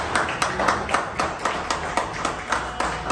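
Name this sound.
clapping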